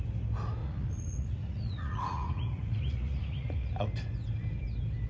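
Low steady outdoor rumble with faint bird chirps repeating in the background, and one brief soft sound about one and a half seconds in.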